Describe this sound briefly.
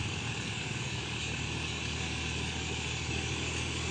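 John Deere tractor's diesel engine running steadily as it hauls two trailers loaded with sugarcane past, its low engine note building as it draws close.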